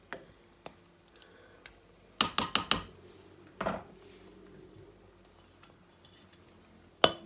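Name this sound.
cooking pot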